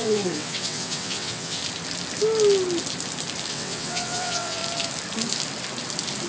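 Heavy rain falling steadily, with a dense patter of close drop hits. A few short voice sounds glide up and down over it, near the start, about two and a half seconds in, and again about four seconds in.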